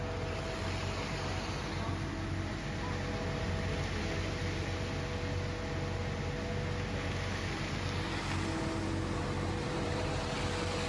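Concrete mixer truck running steadily while discharging concrete down a pipe: engine and turning drum give a constant hum with a steady whine over it.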